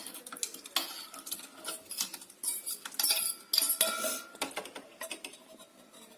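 A metal fork scraping and clinking against a stainless-steel bowl in irregular strokes as passion fruit pulp is scraped out into a larger steel bowl of sugar syrup. A faint ring from the metal comes partway through.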